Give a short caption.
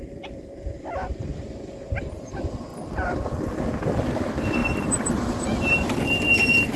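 Chukar partridge calling.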